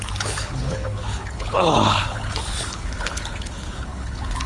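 Water sloshing gently in a small inflatable pool as people shift in it, with a brief falling vocal sound about one and a half seconds in.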